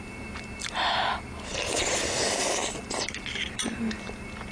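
A person slurping and chewing seafood knife-cut noodles (kalguksu) close to the microphone, with a few light clicks of utensils on the bowl.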